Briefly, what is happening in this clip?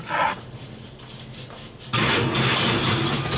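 Kitchen handling sounds.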